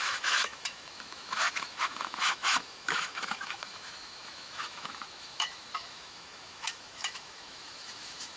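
Matchbox-style box of firelighter sticks handled and its tray slid out: quick scraping and rustling bursts in the first few seconds, then a few single sharp clicks. A steady high insect trill runs underneath.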